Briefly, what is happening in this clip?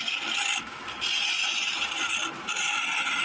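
Wood lathe turning a long spindle while a hand-held chisel cuts it, sending off shavings.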